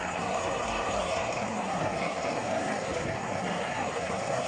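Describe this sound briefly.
Turbine helicopters flying low past: steady rotor noise with a high turbine whistle.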